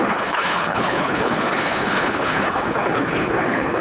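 Steady rushing of air over the microphone of a camera carried by a moving ice skater, with the scrape of skate blades on the ice and a few faint clicks.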